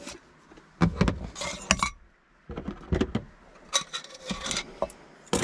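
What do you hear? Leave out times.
Camping cookware being handled: clinks, scrapes and knocks of a metal pot, a GigaPower gas canister and a small folding canister stove being set down and fitted together on a plastic lid. The sounds come in short, irregular clusters of sharp clicks with pauses between them.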